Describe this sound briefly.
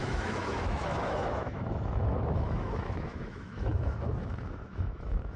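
Boeing 737 MAX 8's CFM LEAP-1B turbofan engines running as the jet moves along the runway.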